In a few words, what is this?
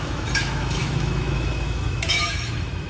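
metal clink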